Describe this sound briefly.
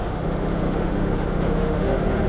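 KTM Duke 200 single-cylinder engine pulling the bike slowly over a rocky dirt trail, with scattered knocks and rattles from the bike over the stones.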